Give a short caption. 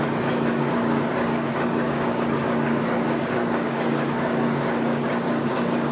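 Putty spray machine running steadily: a constant motor-pump hum under the hiss of wall putty spraying from the gun onto the wall.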